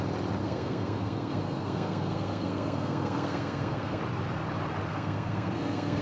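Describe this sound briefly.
Motorcycle engines running at steady riding speed, a continuous drone with slight shifts in pitch.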